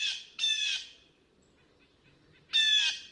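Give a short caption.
Blue jay giving its jeer call over and over.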